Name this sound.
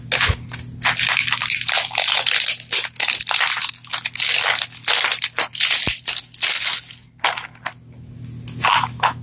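plastic wrapper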